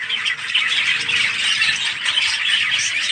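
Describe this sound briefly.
A flock of budgerigars chattering and squawking, many birds calling at once in a dense, continuous babble.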